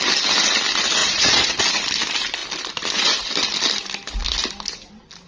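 Crinkling of a clear plastic bag as a cat harness and leash set is handled in its wrapping, with lots of small crackles that thin out near the end.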